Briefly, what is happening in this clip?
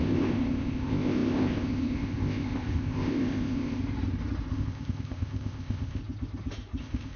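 Honda ATV engine running at idle in neutral.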